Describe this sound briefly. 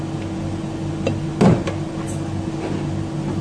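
Steady machine hum, with a few scattered light knocks and clicks.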